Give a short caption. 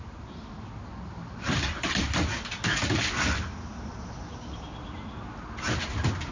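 Two dogs playing rough on porch deck boards: paws and claws scrabbling and thumping in three short bursts of knocks and scrapes.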